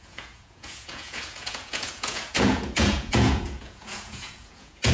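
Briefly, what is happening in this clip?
Cooked pork in a bag being pounded to loosen it into floss: a quiet start.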